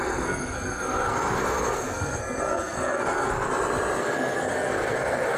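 Small electric motor and gears of a radio-controlled model dump truck whining, the pitch gliding up and down with a dip in the middle.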